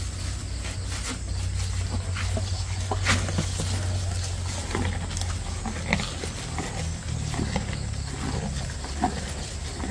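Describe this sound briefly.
Simmental bull chewing and tearing fresh grass close up, a run of irregular crunches and crackles over a steady low hum.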